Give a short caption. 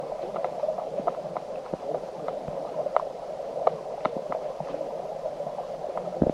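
Flowing stream water heard underwater: a steady muffled rush with many small scattered clicks and ticks.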